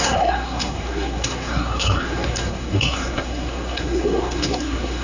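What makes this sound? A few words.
rooster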